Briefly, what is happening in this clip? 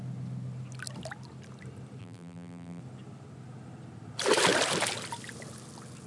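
Water splashing as a smallmouth bass is released by hand into the river.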